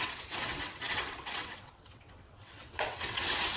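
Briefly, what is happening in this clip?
Thin plastic sleeve around a potted plant crinkling as it is handled and pulled down off the plant.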